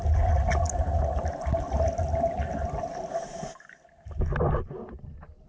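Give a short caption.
Scuba divers' exhaled regulator bubbles heard underwater, muffled through a camera's waterproof housing: a low, uneven rumble and gurgle with frequent sharp knocks and a steady hum.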